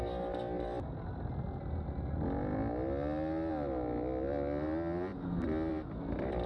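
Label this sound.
scooter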